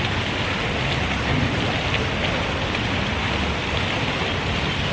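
Steady rain: a constant hiss with scattered faint drop ticks.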